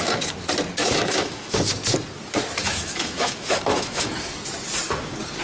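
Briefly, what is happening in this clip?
Rummaging in a wicker chest: a quick clatter of knocks and rattles as things inside are moved about, thinning to scattered knocks.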